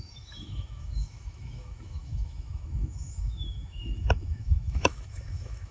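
Forest ambience: faint short bird chirps high above a steady low rumble, with two sharp clicks about four and a half seconds in.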